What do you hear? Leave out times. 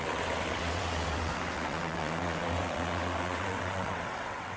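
Road traffic: cars driving past.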